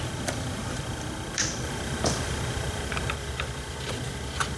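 Scattered small clicks and taps: alligator clips of the auxiliary power lead being clipped onto the battery terminals, and the power cable's plug pushed into the Motorscan 5950 scan tool. The sharpest click comes about one and a half seconds in.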